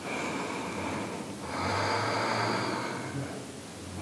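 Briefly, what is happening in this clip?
A person's slow, audible ujjayi yoga breathing, breathing in and out through the throat.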